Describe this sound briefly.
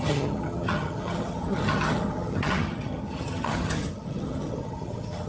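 Expanded-polystyrene foam packing being pulled out of a cardboard carton, in several bursts of rubbing and scraping.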